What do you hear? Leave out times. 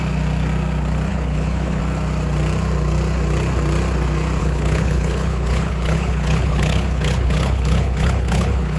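Two-wheel walking tractor's 7 hp engine running steadily under load, pulling a trailer loaded with hay bales through mud.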